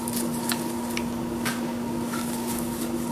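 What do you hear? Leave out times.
Kitchen shears snipping through the stems of a tray of cilantro seedlings. The snips are short and crisp and come at irregular intervals, about a dozen in all. A steady electrical hum runs underneath.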